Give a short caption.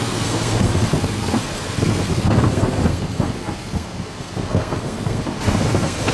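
Track bikes riding past on the wooden velodrome boards: a continuous rumbling whoosh of tyres on wood that swells as riders and a bunch go by, echoing in a large hall. Voices call out briefly a few times.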